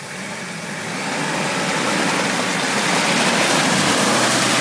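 Off-road SUV's engine running under load as it ploughs through deep mud ruts, growing steadily louder as it approaches. About three and a half seconds in, the tyres throw up muddy water with a loud splashing rush.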